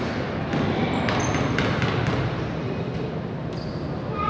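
Basketball bouncing on a hardwood gym floor, several bounces in the first half, against steady gym background noise.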